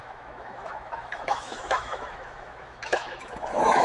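Scattered sharp knocks of hockey pucks and sticks on the ice, a few seconds apart, with a louder burst of noise near the end.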